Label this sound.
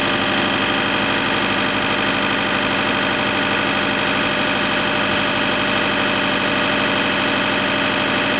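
diesel engine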